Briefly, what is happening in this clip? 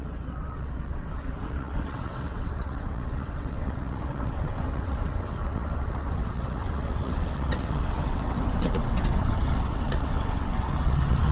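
Heavy diesel earthmoving machinery, bulldozers and a dump truck, running steadily.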